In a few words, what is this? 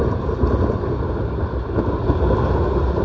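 truck engine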